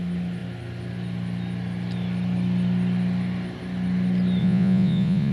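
A Cessna 421's twin geared, turbocharged Continental flat-six engines running at taxi power, a steady low drone that grows louder as the plane comes closer; the two engines' hum beats slightly at first, then evens out. Three short, high, falling chirps sound near the end.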